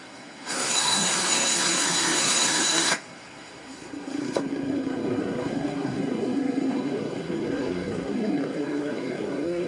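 Cordless drill running at a steady whine for about two and a half seconds, drilling into a small plywood block, stopping abruptly. Quieter, uneven handwork noise follows.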